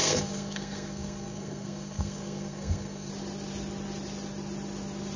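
A brief loud rustle cuts off right at the start, leaving a quiet steady electrical hum with two soft low thumps about two and three seconds in, as powdery bath bomb mixture is packed by hand.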